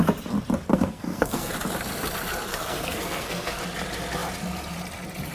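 A few light knocks and clatters. Then, from about one and a half seconds in, a steady hiss of alcohol streaming and splashing into a plastic bucket.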